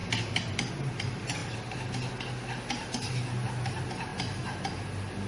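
Minced lemongrass, garlic and chili frying in hot oil in a nonstick pan, stirred with wooden chopsticks: irregular small clicks and crackles over a faint sizzle, with a steady low hum underneath.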